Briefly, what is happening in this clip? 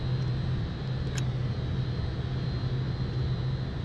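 A steady, loud low mechanical drone with a hum.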